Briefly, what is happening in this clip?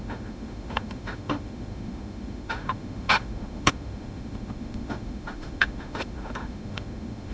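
Small Phillips screwdriver loosening the spring-loaded heatsink screws on a graphics card, making faint irregular clicks and ticks of metal on metal.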